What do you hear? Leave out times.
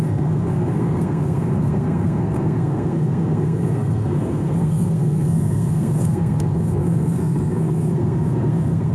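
Jet airliner cabin noise at cruise altitude: a steady, low rushing drone that does not change.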